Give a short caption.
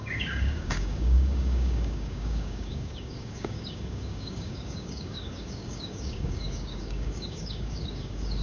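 Small birds chirping and twittering in quick runs of short high notes, with a couple of louder sliding calls.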